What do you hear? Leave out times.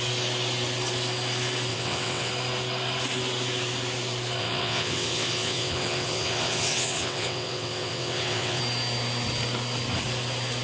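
Bissell vacuum cleaner running steadily through its crevice tool, a steady hum with a high whine over it, sucking up fluff, confetti and gritty dirt. Small debris crunches and rattles up the hose in many quick crackles.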